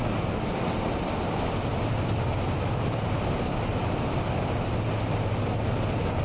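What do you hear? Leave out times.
Flexographic label press running: a steady, loud mechanical din with a low hum underneath that swells and fades several times.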